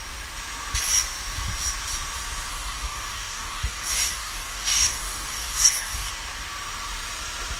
Distant Angle Grinder
A neighbour using an angle grinder for home renovations
garden, angle, hobby, site, construction, constructing, distant, grinder, building, drilling, tools, work, power, renovation, builder, tool, home